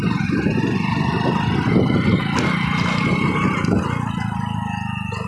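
Motorcycle engine running as the bike rides over a dirt track, easing off and getting quieter near the end.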